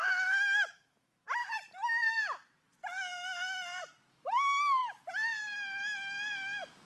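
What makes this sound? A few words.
woman's voice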